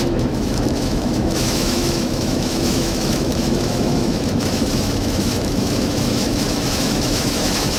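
Hurricane Ida's wind and heavy rain: a steady rushing noise with a faint wavering low tone under it, fading away near the end.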